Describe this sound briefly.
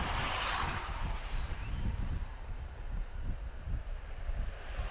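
Wind rushing over the microphone of a moving motorcycle, over a steady low rumble of engine and road noise.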